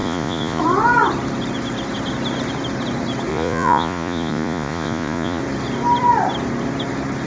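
A large flock of young chicks peeping constantly, a dense high chatter over a steady low hum. Three louder, drawn-out calls that rise and then fall in pitch stand out from the peeping at about two-second intervals.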